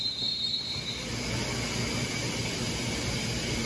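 Steady mechanical rumble with a low hum; a high thin tone fades out about a second in.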